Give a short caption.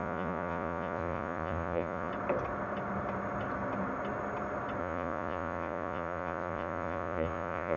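Vehicle driving across the Mackinac Bridge.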